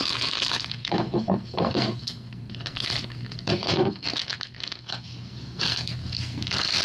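Shiny plastic blind bag crinkling in the hands as it is opened: irregular crackling, loudest in the first second and again near the end, with scattered sharp crackles and quieter gaps between.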